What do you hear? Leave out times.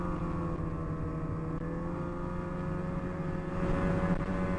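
Snowmobile engine running steadily while riding a groomed trail, its note rising and dipping slightly with the throttle over a constant low rumble.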